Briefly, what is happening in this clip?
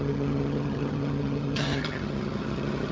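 Cupra Formentor VZ5's 2.5-litre turbocharged five-cylinder idling steadily through an Akrapovic Evolution titanium exhaust with its exhaust flap closed.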